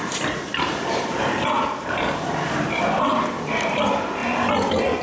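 Many pigs grunting and squealing at once, overlapping calls from a crowded piggery shed of sows and piglets.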